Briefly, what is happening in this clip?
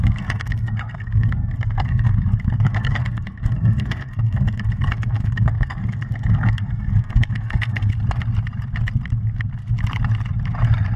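Mountain bike descending a fast dirt downhill trail, heard from an onboard camera: a steady rush of wind and tyre noise with constant rattling and knocking over the bumps.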